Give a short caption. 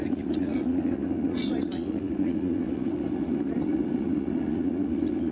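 Steel hammer and tongs clinking on an anvil as hot iron is shaped.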